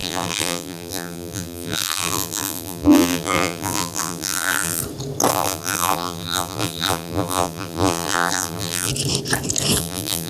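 A person crunching and chewing crisp potato chips close to the microphone, with irregular crackling bites throughout.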